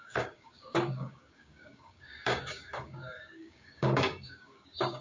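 Kitchen knife chopping long beans on a wooden cutting board: sharp knocks of the blade hitting the board at irregular intervals, about seven in all, some in quick pairs.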